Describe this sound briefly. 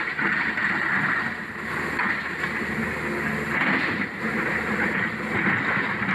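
Sany SY225C crawler excavator working in a pile of broken rock: the diesel engine and hydraulics run steadily with a constant high whine, while stones knock and scrape against the steel bucket many times.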